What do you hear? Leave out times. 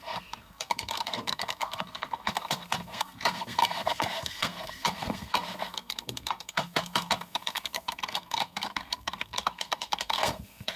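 Computer mouse clicking, many sharp clicks in irregular quick runs, with softer rustling noise between them.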